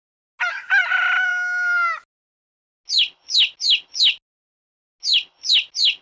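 A rooster crows once, one long call. Then a chick peeps seven times, each peep falling in pitch, in a quick run of four and, after a short pause, a run of three.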